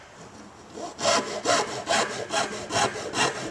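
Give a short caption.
Bare hacksaw blade, held in a rag, sawing back and forth through the top of a 55-gallon plastic barrel.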